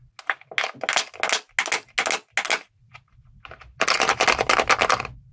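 Thin plastic surprise-toy container crinkling and crackling in the hands as its sealed film lid is peeled open: a string of sharp separate crackles, then a dense rapid crackle near the end.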